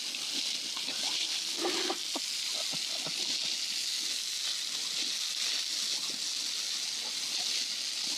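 Garden hose spraying a steady hissing stream onto wet concrete while a dog snaps and bites at the water, splashing through it, with scattered short wet splats and gulps.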